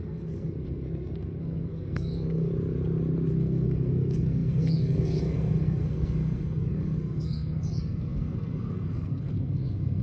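Steady low hum of a running engine, like a nearby vehicle, growing louder toward the middle and easing off again, with a few short high chirps over it.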